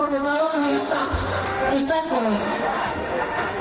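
Several voices talking over one another, with a low hum that comes up about one and a half seconds in.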